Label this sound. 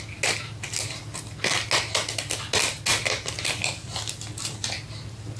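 plastic bag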